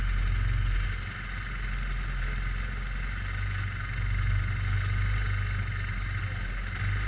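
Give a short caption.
Racing kart engine heard from onboard, running steadily at low revs with small rises and falls, idling while the kart is stopped on the track.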